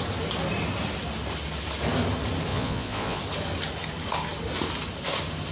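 A steady, high-pitched chorus of insects, with a few soft clicks as salt is shaken from a plastic container over sliced bamboo shoots.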